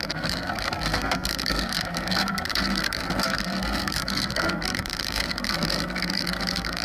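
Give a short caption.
Bicycle riding along an asphalt road: steady tyre and wind noise picked up by a bike-mounted camera, with a low hum that wavers slightly and scattered small clicks and rattles.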